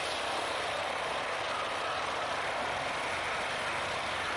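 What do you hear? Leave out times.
Airbus ACH145 (H145 D-3) five-bladed helicopter hovering low, its twin Safran Arriel 2E turbines, main rotor and Fenestron tail rotor making a steady, even noise.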